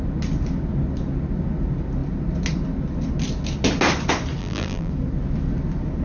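Sharp clicks and clatter of the thin black rod sections and fittings of a draft-survey measuring rod being handled and fitted together, in a quick burst about three and a half seconds in, with a few single clicks before it. Under them is a steady low hum of ship's machinery.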